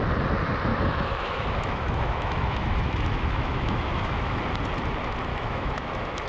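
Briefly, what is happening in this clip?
Wind buffeting the microphone of a rider moving along on a Onewheel Pint electric board, a steady rushing rumble, with the noise of the board's wheel rolling over the path underneath.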